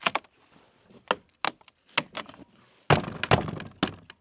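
Frozen wooden shed door being yanked and kicked loose: a series of wooden knocks and bangs, sparse at first, then louder and closer together for the last second and a half.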